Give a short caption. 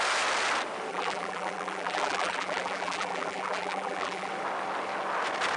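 A vehicle on the move: wind and road noise rushing over the microphone.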